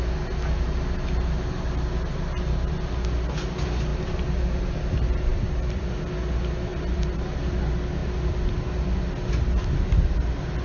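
Steady low rumble of running machinery heard inside a motor yacht's cabin, with a faint steady hum above it and a few light clicks.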